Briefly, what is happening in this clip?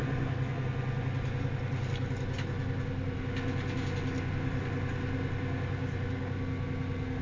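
A Mercedes-Benz Citaro city bus's diesel engine idling while the bus stands still.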